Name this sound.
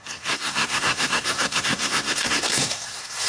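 hand saw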